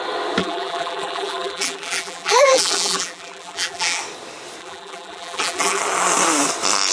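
A five-month-old baby vocalising: a loud, breathy squeal that rises and falls in pitch about two seconds in, then softer breathy, spluttering sounds near the end.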